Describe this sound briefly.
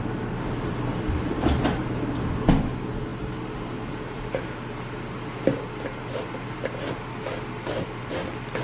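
Green papaya being shredded on a handheld grater.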